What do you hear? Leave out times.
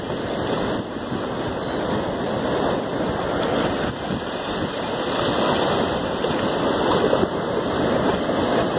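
Ocean surf breaking on a reef and washing over a rocky shoreline shelf: a steady rushing of water that swells and eases slowly.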